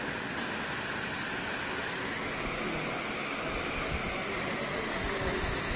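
Shallow, clear stream running over pebbles: a steady rush of flowing water, with a few low thumps in the second half.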